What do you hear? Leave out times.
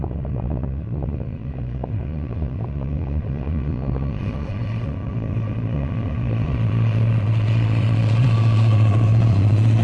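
Renfe class 333 diesel-electric locomotive passing.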